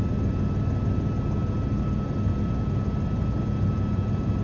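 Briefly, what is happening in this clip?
Helicopter in flight heard from on board: steady engine and rotor noise with an unchanging hum.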